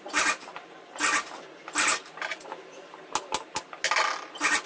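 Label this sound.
sewing machine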